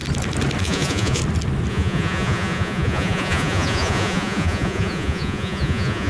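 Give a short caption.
Low steady drone of a ship's engine carrying across the water.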